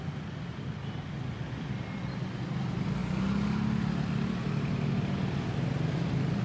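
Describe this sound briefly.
Busy street traffic: motorcycles and cars passing close by in a continuous stream.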